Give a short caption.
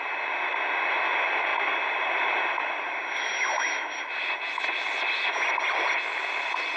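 Hitachi Hi-Phonic WH-888R portable AM/shortwave radio playing static: a steady hiss of noise through its speaker.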